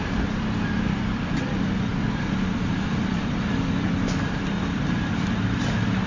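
Steady low rumbling hum of urban background noise, with a few faint light clicks.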